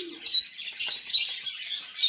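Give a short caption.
Alexandrine parakeet biting and chewing cucumber with its beak: a quick, irregular run of crisp crunching clicks, with other birds chirping at times.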